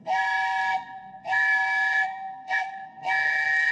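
A hand-held wooden train whistle blown in the railroad grade-crossing signal: two long blasts, a short one and another long, each a chord of several steady tones. The pattern signals that a train is approaching the crossing.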